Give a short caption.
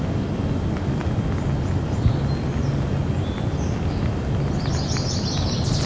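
Heavy rain pouring steadily onto trees and grass. A bird calls a few times over it.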